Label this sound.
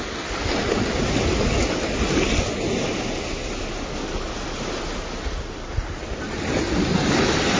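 waves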